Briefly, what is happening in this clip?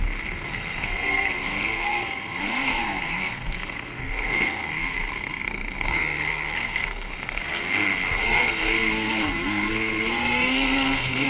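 Motocross dirt bike engine under hard riding, its pitch rising and falling again and again as the rider works the throttle and shifts.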